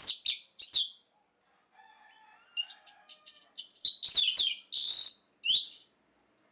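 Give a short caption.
Orange-headed thrush singing.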